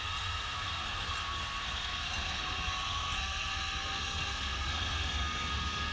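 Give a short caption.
Zipline trolley running along the steel cable with a steady whine, over wind rushing and rumbling on the microphone.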